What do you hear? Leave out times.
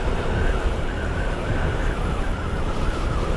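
Honda Vario 160 scooter's single-cylinder four-stroke engine running steadily under way, with a slightly wavering high whine over a dense low wind rumble on the microphone.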